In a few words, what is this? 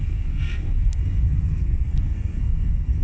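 bus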